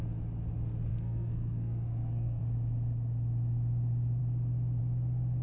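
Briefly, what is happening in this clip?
Inside the cab of a Ford F-250, the 6.7 Powerstroke V8 turbodiesel drones steadily at road speed, its pitch stepping up or down several times.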